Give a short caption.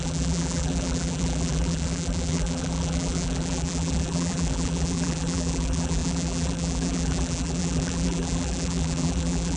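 Mountain stream rushing over rocks.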